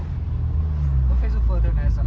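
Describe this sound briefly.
VW Jetta TSI's turbocharged four-cylinder engine heard from inside the cabin while driving, accelerating and easing off several times, its pitch climbing and dropping with the gear changes.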